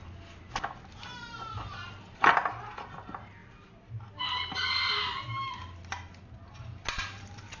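A rooster crowing: one long call from about four and a half to six seconds in, with a shorter call before it. Sharp clicks and knocks of hand tools against the metal case break in, the loudest about two and a half seconds in.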